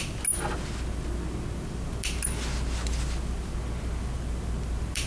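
Small Gingher embroidery scissors snipping into the seam allowance of a sewn fabric and interfacing piece: a handful of sharp, separate metallic snips spaced over several seconds, two of them followed by a brief high ring. The cuts clip to, but not through, the seam at each point so the piece will turn nicely.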